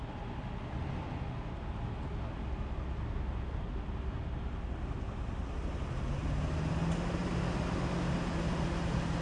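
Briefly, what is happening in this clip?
Wind gusting and rumbling on the microphone.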